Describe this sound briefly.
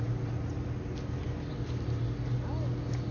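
A steady low mechanical hum, a machine running at a constant pitch, with a few faint ticks scattered through it.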